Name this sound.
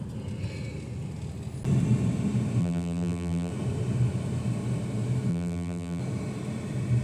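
car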